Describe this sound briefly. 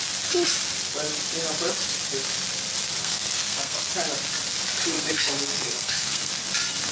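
Two smashed beef burger patties sizzling on a hot flat-top griddle: a steady frying hiss.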